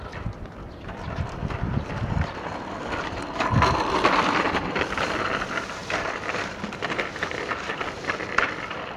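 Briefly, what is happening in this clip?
Child's bicycle with training wheels rolling over asphalt, the small wheels and frame rattling and clicking.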